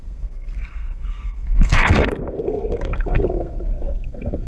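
A loud splash in a swimming pool about two seconds in, then muffled underwater gurgling and bubbling heard from a camera under the surface.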